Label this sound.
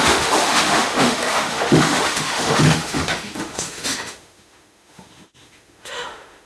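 bathtub water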